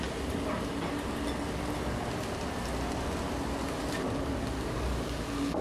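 Diced eggplant and onion sizzling in hot vegetable oil in an electric multicooker's bowl: a steady, soft crackle with a light knock about five and a half seconds in.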